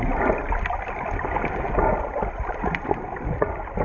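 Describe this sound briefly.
Muffled sloshing and gurgling of seawater around a camera held just below the surface, with small bubbling crackles and splashes.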